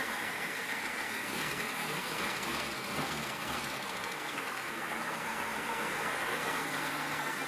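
Lada Niva 21213's carburetted four-cylinder engine idling steadily, with a slight ticking from somewhere in the engine.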